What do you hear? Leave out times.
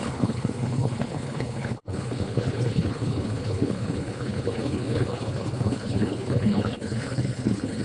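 Water sloshing around the legs of someone wading in a shallow pond, over a steady high hiss; the sound changes abruptly a few times.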